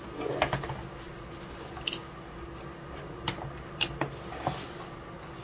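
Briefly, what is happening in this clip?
Gloved hands handling cables, alligator clips and a battery charger on a wooden workbench: scattered small clicks.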